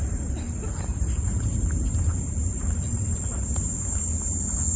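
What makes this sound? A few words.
insects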